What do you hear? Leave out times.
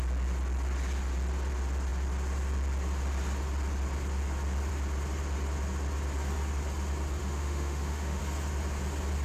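Steady engine and road drone heard from inside a moving vehicle's cabin, a deep even rumble that holds level throughout.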